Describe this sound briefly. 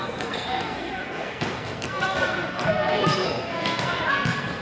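Volleyball game in a large gym: volleyballs smacked and bouncing on the court floor.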